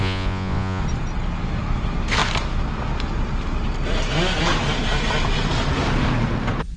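Steady road and wind noise of a car being driven slowly, heard from inside the cab, with faint voices underneath and a short knock about two seconds in.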